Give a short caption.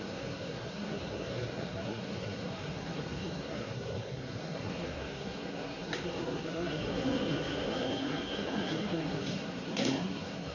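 Mini five-axis CNC machine's spindle cutter working a wooden blank in a test cut, over a steady hum with several whining tones from the spindle and stepper motors.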